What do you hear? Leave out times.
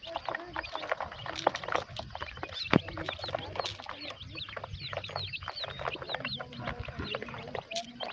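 A flock of young chicks peeping without pause: many short, high calls overlapping, with a few sharp clicks scattered among them.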